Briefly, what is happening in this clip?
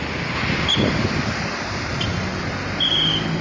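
Road traffic at a crossroads: a motor vehicle passes close.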